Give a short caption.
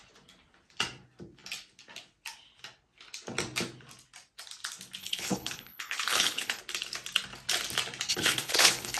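Scattered clicks and scrapes of fingers prying at the metal-rimmed lid of a toy canister.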